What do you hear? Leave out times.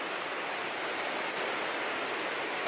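Steady rush of a mountain stream and waterfall pouring into a rock pool.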